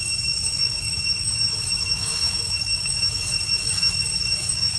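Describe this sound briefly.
A steady high-pitched whine, one unchanging tone with overtones, over a low rumble.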